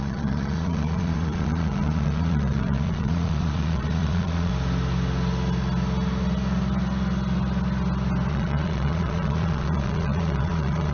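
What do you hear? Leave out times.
Case 530 tractor engine running steadily with the Foley Belsaw M-14 circle sawmill blade spinning free, not yet in the cut.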